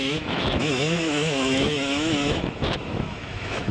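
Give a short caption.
Yamaha motocross bike engine pulling hard.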